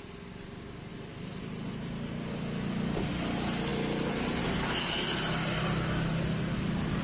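A motor vehicle's engine approaching, growing steadily louder over about four seconds and staying loud toward the end.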